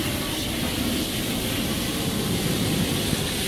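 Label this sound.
water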